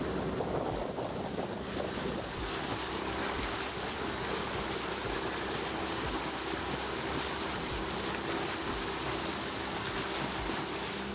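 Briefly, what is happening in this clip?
Small fishing boat's motor running steadily under way, with water rushing past the hull and wind buffeting the microphone.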